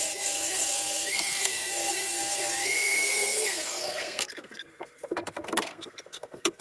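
Table saw running and ripping a length of softwood timber, its pitch dipping and wavering as the blade takes the load. About four seconds in, the saw sound drops away, leaving a few knocks of the board being handled, and near the end the running saw suddenly returns.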